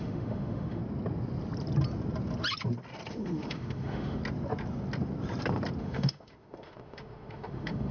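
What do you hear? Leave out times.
Fishing gear being handled in a boat: scattered clicks, knocks and rattles over a steady low background noise.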